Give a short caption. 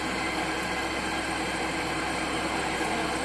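Commercial fork-type dough mixer running steadily, its motor and drive making a continuous mechanical drone with several steady whining tones.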